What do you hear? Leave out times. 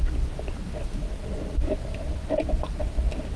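Underwater sound picked up by a submerged camera: irregular sharp clicks and crackles over a low rumble of moving water.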